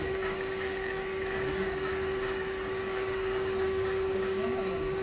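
Vacuum cleaner motor running steadily: a constant hum with an even rushing hiss over it.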